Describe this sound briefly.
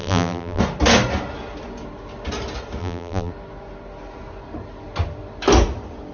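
A metal baking tray knocking and clattering against the wire rack as it goes into a wall oven.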